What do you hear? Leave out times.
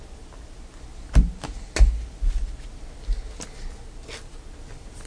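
Sparse, irregular light clicks and taps with occasional low thumps: hands handling trading cards and packs on a tabletop.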